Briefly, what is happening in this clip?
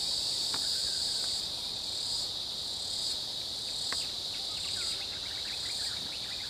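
Steady, high-pitched insect chorus running throughout, with a faint pulsing in its upper part.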